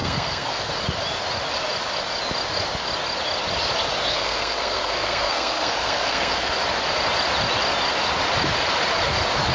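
Steady outdoor hiss with a faint high, even buzz throughout, and a few low rumbles near the end.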